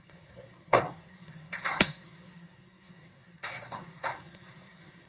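A few irregular clicks and taps from a laptop keyboard during code editing, one sharper knock about one and a half seconds in, over a faint steady low hum.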